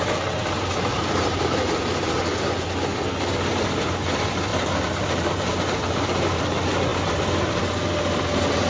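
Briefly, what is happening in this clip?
Yanmar AW82V combine harvester cutting rice: its diesel engine and threshing machinery run steadily and loudly, with a faint whine that wavers a little in pitch.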